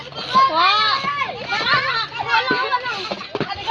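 Several children shouting and calling out at once, high voices overlapping one another.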